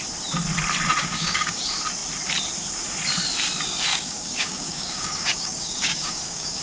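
Insects chirring steadily, with faint scattered rustles and small clicks of corn husks and soil being handled as a husked corn cob is pushed upright into the ground.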